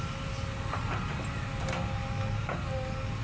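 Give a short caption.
JCB backhoe loader's diesel engine running steadily under load as the backhoe digs. A hydraulic whine wavers in pitch with the arm's movements.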